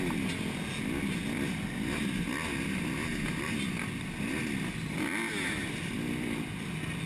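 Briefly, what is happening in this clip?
A large pack of motocross dirt bikes running together, many engines revving and idling at once in overlapping rising and falling pitches as they roll along slowly, with the camera bike's own engine close by.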